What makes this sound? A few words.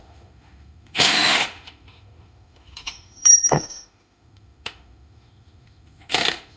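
impact wrench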